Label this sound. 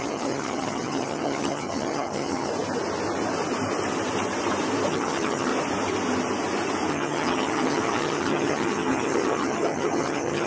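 stream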